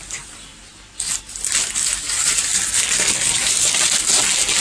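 Parcel packaging crinkling and tearing as it is pulled open by hand, starting about a second in and going on as a steady run of crackles.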